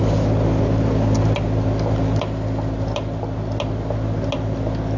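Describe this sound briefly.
Ratchet with a 7 mm socket loosening a worm-gear hose clamp.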